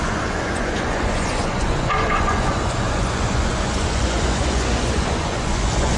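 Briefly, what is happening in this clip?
City street ambience.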